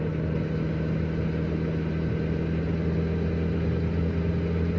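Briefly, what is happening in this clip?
A 2020 Kawasaki Z900RS's inline-four engine running through its stock exhaust while riding, holding steady revs for most of the stretch.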